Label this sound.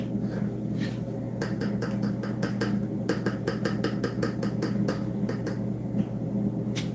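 wire rack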